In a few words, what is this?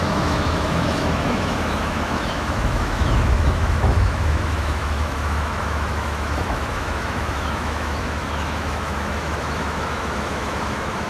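river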